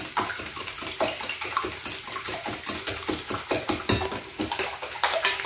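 Eggs beaten by hand in a glass bowl: quick, steady clicking of the metal utensil against the glass, over the sizzle of potatoes frying in a pan.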